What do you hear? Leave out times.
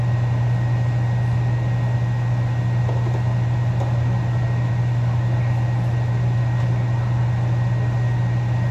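Steady low electric hum of a running kitchen appliance.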